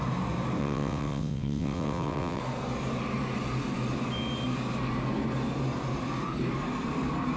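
Large vehicle engine running steadily at a constant pitch, with a brief high beep about halfway through.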